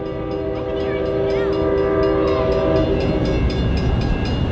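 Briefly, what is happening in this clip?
Amtrak Silver Star's approaching diesel locomotive sounding its multi-tone air horn in four long blasts.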